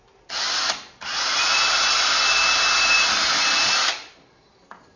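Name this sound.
file, drill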